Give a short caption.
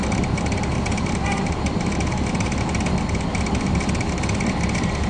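Caterpillar C13 ACERT diesel engine of a NABI 416.15 transit bus heard from the rear seats inside the cabin, running with a steady, even rumble.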